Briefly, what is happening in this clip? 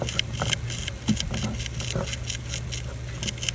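Monarch caterpillar chewing the edge of a milkweed leaf.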